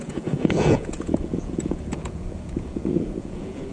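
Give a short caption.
Aluminum jon boat moving across calm water: a steady low rumble of wind on the microphone and water along the hull.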